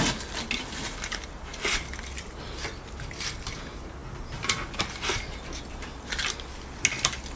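Scattered metallic clicks and scrapes of pliers working at the steel end plate and copper return bends of an air conditioner's copper-aluminium radiator, over a steady low hum.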